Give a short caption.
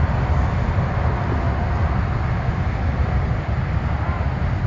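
Steady low rumble and hiss of outdoor background noise.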